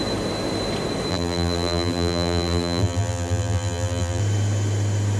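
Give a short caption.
Inside a turboprop military transport aircraft, a loud steady rush of airstream and engine noise at an open door, with a thin high whistle.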